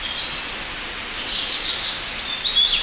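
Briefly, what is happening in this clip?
Birds chirping and trilling: many short, high calls overlapping over a faint hiss.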